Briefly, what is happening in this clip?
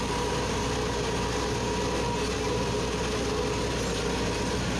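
Massey Ferguson 4x4 tractor's diesel engine running steadily at an unchanging speed, heard up close from the driver's seat.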